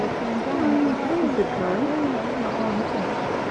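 Steady rush and splash of river water as zebras and wildebeest swim and plunge across, with indistinct voices talking over it.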